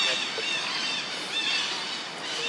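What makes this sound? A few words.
bird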